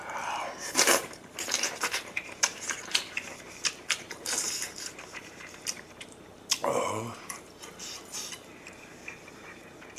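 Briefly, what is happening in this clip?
Eating sounds: a person chewing and biting food, with a spoon clicking and scraping against the metal pot and a bowl as kimchi stew is scooped.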